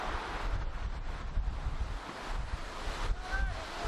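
Wind buffeting the microphone: a heavy, gusting low rumble that drowns out most of the pitch-side sound.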